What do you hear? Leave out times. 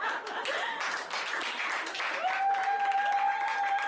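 A live audience breaks into applause and laughter all at once, a dense patter of clapping.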